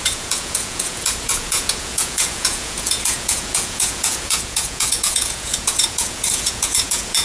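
A small wire balloon whisk beating crema thinned with milk in a ceramic bowl: quick, uneven clicks of the wires striking the bowl, several a second.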